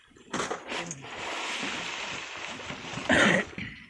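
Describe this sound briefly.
Loose volcanic sand and gravel sliding down a cliff face as it is prised away with bamboo poles.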